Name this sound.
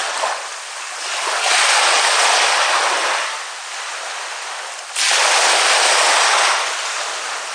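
ocean waves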